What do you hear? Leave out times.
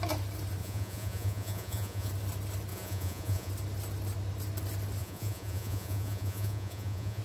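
A wire whisk stirs milk powder into a wet batter in a glass bowl.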